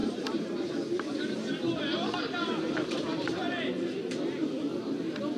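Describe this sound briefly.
Open-air ambience of a football pitch: distant voices of players and spectators calling out over a steady low murmur, with a few sharp knocks.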